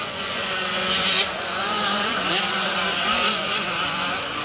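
Motocross motorcycle engines running and revving, their pitch rising and falling as the bikes accelerate and ease off.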